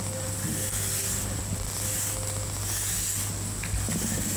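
Grooming brush drawn through a tabby cat's fur: faint, soft swishing strokes repeated every second or so.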